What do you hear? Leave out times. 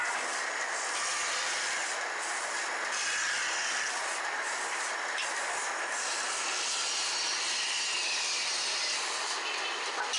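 Band saw running and cutting through a thick wooden block, a steady loud whir that dips briefly in the high end now and then.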